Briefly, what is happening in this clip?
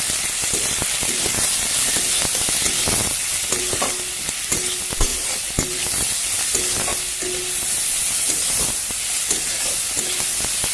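Sliced onions sizzling in hot mustard oil in a kadai, stirred with a spatula that scrapes and knocks against the pan in frequent short clicks over a steady frying hiss. The onions are being fried with salt and turmeric until they turn reddish-brown.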